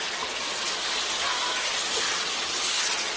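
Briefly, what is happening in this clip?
Bamboo shoots and preserved pork sizzling in a stainless-steel pan with a steady frying hiss. A wooden spatula stirs them, with short scrapes scattered through.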